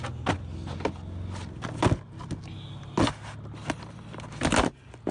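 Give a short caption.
Cardboard shoe boxes crushed underfoot.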